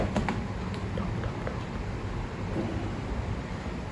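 White cardboard phone box being handled as its sleeve and lid come off: a quick cluster of sharp taps and scrapes in the first half-second, then only a few faint handling ticks.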